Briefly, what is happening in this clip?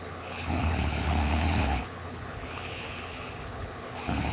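A person snoring in sleep.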